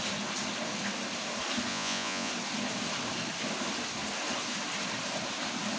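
Rain pouring down steadily, a dense, even hiss with no letup.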